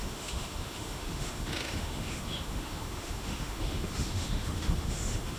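A single horse trotting on grass while pulling a four-wheeled driving carriage: soft hoofbeats over a steady low rumble.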